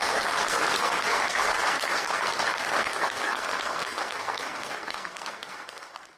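Audience applauding, a dense patter of many people clapping that gradually dies away near the end.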